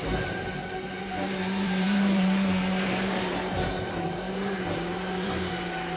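Several snowmobile engines whining at speed in a steady drone, which swells about one and a half seconds in and then eases off.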